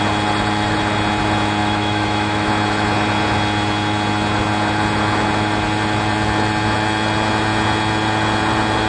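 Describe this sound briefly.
VéloSolex moped's two-stroke engine running steadily.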